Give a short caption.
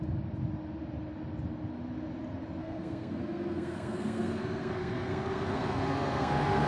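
Passenger train hauled by an electric locomotive passing along the platform.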